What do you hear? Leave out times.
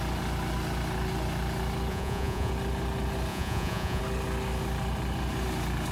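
Small stationary engine running steadily, belt-driving a forage chopper while dry corn stalks are fed into it and chopped for silage.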